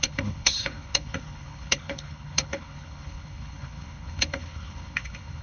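Push buttons on a solar MPPT charge controller being pressed, about a dozen sharp, irregularly spaced clicks, with a faint steady low hum underneath.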